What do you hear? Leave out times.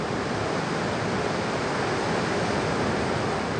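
Seawater rushing and churning steadily as it floods a bulk carrier's cargo hold to take on heavy ballast.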